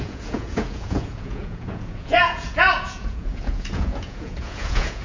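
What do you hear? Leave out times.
Furniture being shoved and dropped around a room: repeated knocks and thuds, with a door slamming, and short high wordless cries from a woman in between.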